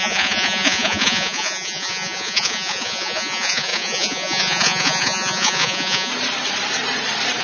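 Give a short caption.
Vehicles driving through floodwater on a road: water swishing and splashing around the wheels over the hum of engines.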